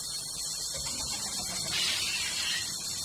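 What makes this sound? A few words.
hum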